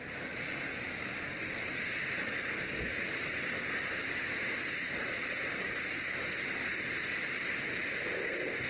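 Fire hose stream spraying water onto a burning car, a steady rushing hiss of water spray and steam.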